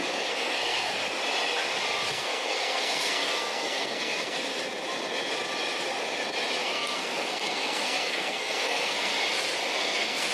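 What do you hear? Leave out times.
Freight train's container flatcars rolling steadily past at speed, wheels clacking over rail joints.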